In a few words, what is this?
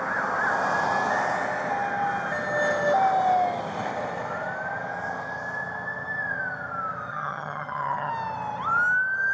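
police siren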